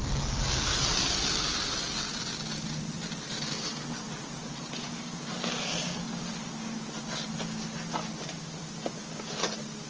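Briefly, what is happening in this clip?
Utility knife slicing through a sheet of headliner foam along the edge of a cardboard sun-visor core: several drawn-out scratchy cuts with small clicks and rustles between them, over a steady low hum.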